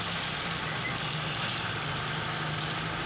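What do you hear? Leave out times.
Four-wheeler (ATV) engine running at a distance, its note rising and falling slightly as it is ridden over dirt piles, under a steady hiss.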